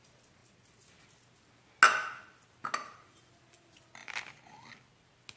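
Kitchen handling sounds: a sharp knock with a short ring, as of a small glass being set down on the counter, a smaller knock about a second later, then soft knife and hand noises on a plastic cutting board and a few light ticks near the end.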